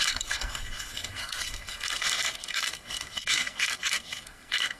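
Close rustling and scraping of clothing, gear and dry grass as an airsoft player moves, broken by irregular small clicks of rifle handling, with one sharp click about three and a half seconds in.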